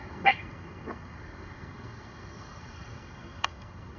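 A dog barking: two short, high-pitched barks in quick succession at the start, then a fainter third about a second in. A single sharp click near the end.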